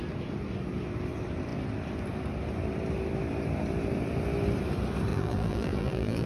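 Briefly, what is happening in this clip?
Street traffic on the road alongside.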